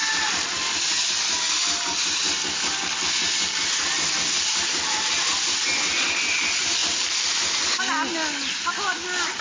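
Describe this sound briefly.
Several rakes and brooms scraping and rustling through heaps of dry bamboo leaves on bare ground: a steady dry hiss made of many small scrapes.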